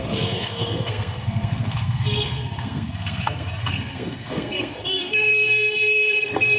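Road traffic running steadily. More than halfway in, a vehicle horn sounds loudly for about two seconds, in two blasts with a brief break between them.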